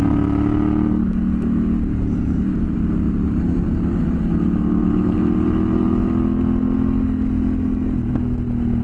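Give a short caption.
Motorcycle engine running under way on a gravel road, its pitch rising and falling gently with the throttle over steady wind and tyre noise.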